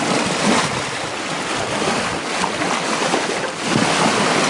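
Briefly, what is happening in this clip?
Sea water rushing and splashing along the hull of a sailing yacht under way, with wind buffeting the microphone.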